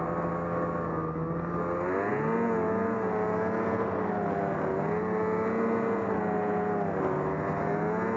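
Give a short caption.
Ski-Doo Summit XM snowmobile engine running under load through deep powder, its pitch rising and falling continually with the throttle.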